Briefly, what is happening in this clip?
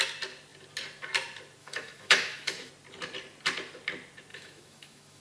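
Irregular sharp clicks and taps as a Tikka T3x rifle action is seated into a rifle chassis and its action screws are started by hand.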